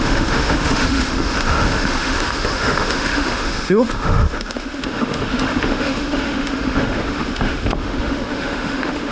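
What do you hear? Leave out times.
Mountain bike rolling fast down a dirt singletrack: steady wind rush on the microphone mixed with tyre noise on dirt and the rattle of the bike, broken by a few sharp knocks over bumps.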